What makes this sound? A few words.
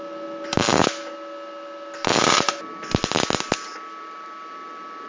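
MIG welder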